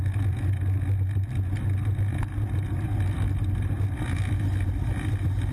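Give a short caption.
Steady low rumble of wind and road vibration picked up by a seat-mounted GoPro Hero 2 on a moving bicycle, loud and unbroken.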